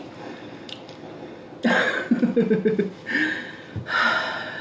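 A woman's short chuckle, broken into quick pulses, starting about two seconds in, followed by two breathy exhales.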